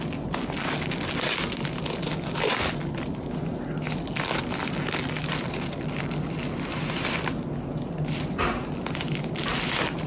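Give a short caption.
Plastic film wrapper of a packaged onigiri (rice ball) crinkling and tearing as it is pulled off the nori-wrapped rice. The crackles are irregular.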